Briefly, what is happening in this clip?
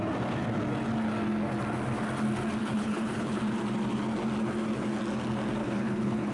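Engines of a pack of SK Light Modified race cars running at racing speed, a steady drone.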